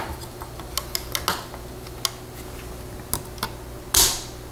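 Orange Torx torque wrench turning a TR4 socket's hold-down screw down, with scattered light ticks. It ends in two sharp clicks, about four seconds in and near the end, as the torque-limiting wrench reaches its set torque.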